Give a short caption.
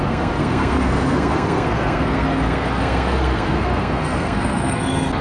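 City traffic.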